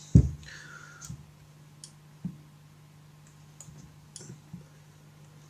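Plastic clicks of a VW Golf 5 rear-lid opener mechanism being worked by hand to test its repaired switch pushrod: one sharper knock about half a second in, then scattered light clicks. The mechanism works even without its small return spring.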